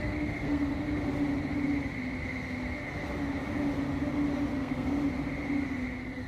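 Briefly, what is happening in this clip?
JR East E657 series limited express electric train passing at speed.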